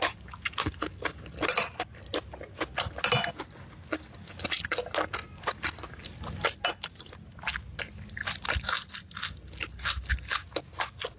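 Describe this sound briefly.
Close-miked mouth sounds of a person chewing a hand-fed mouthful of rice and Padang side dishes.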